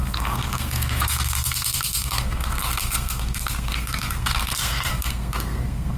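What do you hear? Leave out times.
Light, rapid clicking and crinkly rustling.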